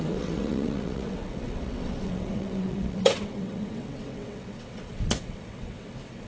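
Two sharp clacks of hard objects on a workbench, about two seconds apart, the first a screwdriver being set down among the tools. Under them a low steady hum fades out around the middle.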